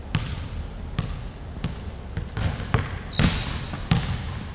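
Basketball being dribbled on a hardwood gym floor: about eight thudding bounces at an uneven pace, roughly one every half second to a second, with the hall's echo.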